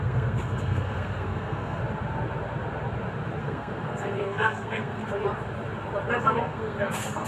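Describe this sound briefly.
Interior running noise of a Solaris Urbino 8.9 city bus on the move.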